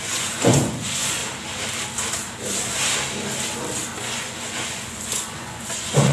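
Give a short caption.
Hand mixing and kneading bread dough in a glazed clay bowl.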